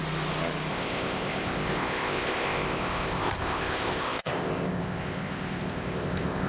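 Street traffic noise with a steady engine hum. A single sharp click comes a little under three and a half seconds in, then the sound drops out for a moment and returns as a steadier traffic rumble.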